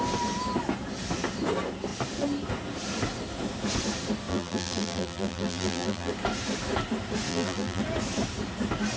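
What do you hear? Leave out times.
Steam locomotive working a train, heard from a carriage window: its exhaust chuffs in a steady rhythm.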